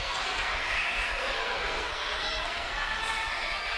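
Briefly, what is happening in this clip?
Spectators talking and calling out in an echoing gymnasium, a loose background of many voices.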